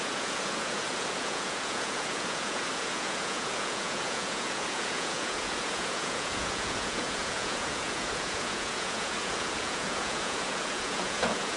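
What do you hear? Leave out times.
Steady rushing of wind over an open river. Low gusts buffet the microphone a couple of times, and a few short splashes or knocks come through.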